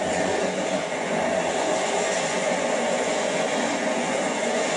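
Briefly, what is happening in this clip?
Freight train of autorack cars rolling past close by, a steady rush of steel wheels on rail.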